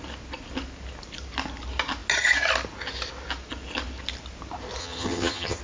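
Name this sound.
chewing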